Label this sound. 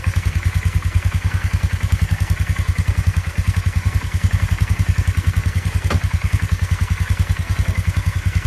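UTV engine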